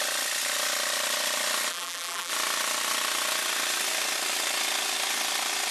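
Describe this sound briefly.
Handheld power saw running steadily while pressed against plastic paver molds, its vibration shaking air bubbles out of the freshly poured concrete.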